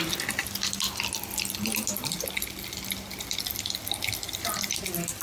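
Pop Rocks popping candy crackling in Sprite: a faint, irregular scatter of tiny pops and clicks.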